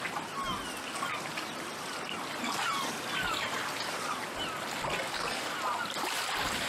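Small waves lapping and gurgling against a rock embankment at the water's edge, with a louder splash about six seconds in.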